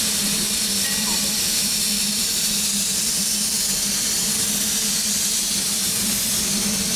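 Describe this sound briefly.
Sierra Railway No. 3, a 4-6-0 ten-wheeler steam locomotive, heard from the cab.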